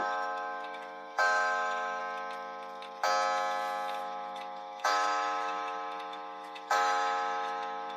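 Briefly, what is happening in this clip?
D&A wall clock's coil gong striking the hour.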